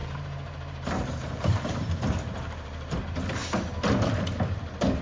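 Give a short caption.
Front-loading garbage truck with a Curotto-Can cart arm working a row of carts: the diesel engine runs underneath while carts and lids bang and thump again and again as they are grabbed and dumped.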